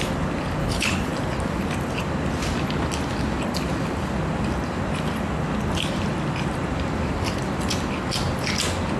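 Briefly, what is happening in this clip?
Close-up chewing and mouth sounds of people eating rice and fish by hand, with scattered soft clicks and smacks over a steady low hum.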